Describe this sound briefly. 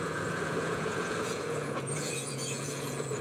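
Heavy diesel construction machinery working.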